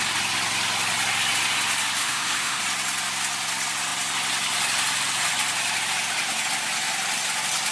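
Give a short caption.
Small single-cylinder petrol engine on a walk-behind rice reaper running steadily.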